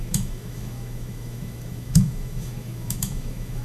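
A few faint computer mouse and keyboard clicks: four sharp clicks, the loudest about two seconds in and two close together near the end, over a low steady hum.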